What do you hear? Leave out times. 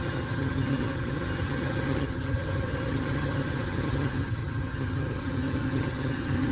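Diesel locomotive engine running steadily.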